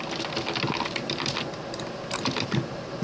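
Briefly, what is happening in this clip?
Typing on a computer keyboard.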